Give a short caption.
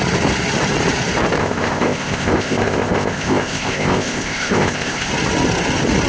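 Fire-rescue truck's engine running steadily while it powers its truck-mounted hydraulic crane lowering a trailer.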